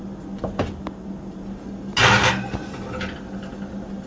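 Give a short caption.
Metal loaf pan being put into an oven: a couple of light clicks.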